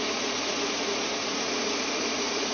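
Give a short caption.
An angle grinder with a sanding disc running against the steel knife guard.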